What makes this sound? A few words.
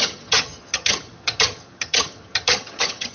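electromechanical counter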